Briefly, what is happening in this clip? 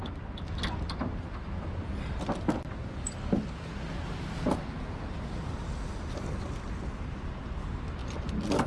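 A vehicle engine running steadily.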